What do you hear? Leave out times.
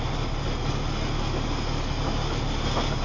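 Automatic car wash heard from inside the car: a steady rush of water and air against the body and windshield over a low, even machine hum.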